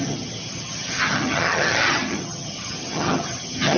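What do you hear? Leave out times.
Large sheets of galvannealed steel being lifted and slid across one another by hand, giving irregular metallic scrapes and rumbles over a steady hiss of factory noise.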